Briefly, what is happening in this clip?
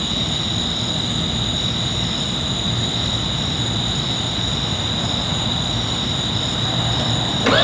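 Steady high-pitched chirring of night insects, with a faint even pulsing above it, and a few faint clicks scattered through.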